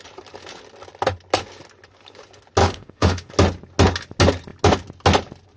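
Sharp knocks and cracks on a hard plastic e-bike battery case as a tightly held lock barrel is forced out. There are two knocks about a second in, then seven quicker, evenly spaced ones, about two and a half a second.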